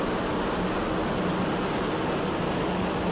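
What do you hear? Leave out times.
Falcon 9 first stage's nine Merlin 1D engines firing at full thrust just after liftoff: a loud, steady rush of rocket exhaust noise as the rocket climbs away from the launch tower.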